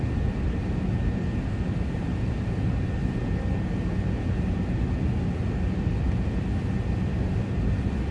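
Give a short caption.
Steady cabin noise aboard an Airbus A380 taxiing onto the runway: a low rumble from the running Rolls-Royce Trent 900 engines and rushing air, with a thin steady whine above it.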